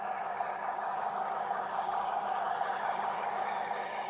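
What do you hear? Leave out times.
Drive motor and gears of a WPL B36 Ural radio-controlled model truck running as it crawls over rough ground, the pitch shifting slowly.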